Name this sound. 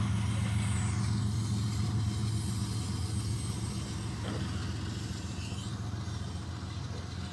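diesel locomotive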